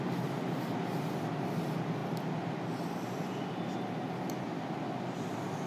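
Steady low background rumble of room noise, with a few faint ticks.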